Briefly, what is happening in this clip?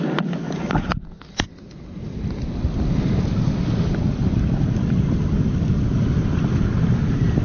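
Wind rumbling on the microphone over ocean surf.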